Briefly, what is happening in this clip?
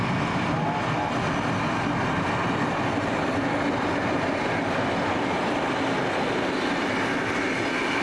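Heritage passenger train rolling past, a steady rumble of steel wheels on the rails with some clickety-clack.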